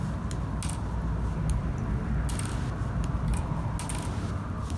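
Small plastic Strandbeest kit parts being twisted off their moulded strips. Each one snaps free with a sharp click, several times about a second apart.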